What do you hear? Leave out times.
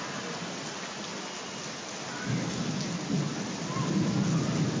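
Heavy rain pours onto a flooded street and pavement with a steady hiss.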